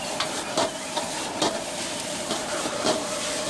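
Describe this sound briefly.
Rice vermicelli stir-frying in a wok over a gas burner.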